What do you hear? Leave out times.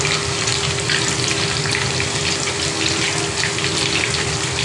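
Besan-coated chicken pieces deep-frying in hot oil in a kadai over a low-to-medium flame: a steady sizzle with many small crackles and pops, and a faint steady hum underneath.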